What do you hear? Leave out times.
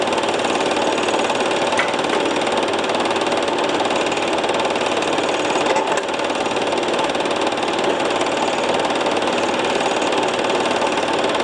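Film projector running.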